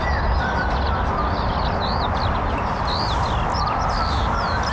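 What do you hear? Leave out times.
Wind rumbling over the microphone outdoors.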